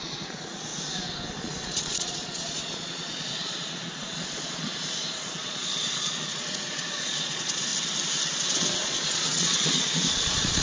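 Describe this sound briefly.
Zip line trolley running down the steel cable as a rider approaches: a steady hiss that grows gradually louder.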